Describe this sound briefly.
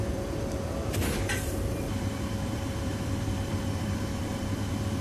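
Steady drone of an AC-130J gunship's turboprop engines heard inside the cargo cabin, broken by heavy metallic clanks and thumps as crew work the 105 mm howitzer.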